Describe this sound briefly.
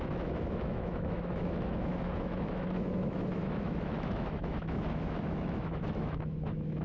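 Benelli 600i inline-four motorcycle engine running at a steady cruise, its note holding nearly level with small shifts in pitch, under heavy wind rush on a helmet-mounted microphone.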